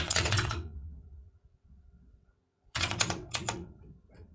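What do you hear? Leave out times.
Typing on a computer keyboard: quick bursts of keystrokes separated by short pauses.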